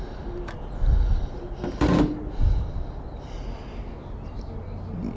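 A sharp click about two seconds in, amid light handling noise: the spring clips of a laptop-style SO-DIMM memory slot letting go and the Kingston RAM stick popping up, before it is pulled out of the slot.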